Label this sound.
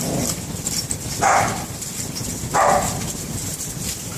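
dog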